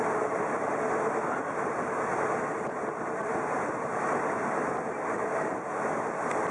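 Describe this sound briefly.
A motorised sampan's engine running steadily, heard from on board as a loud, even drone.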